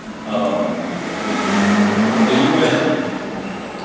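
A man's voice lecturing in a large hall. Under it, a rush of noise swells and fades in the middle.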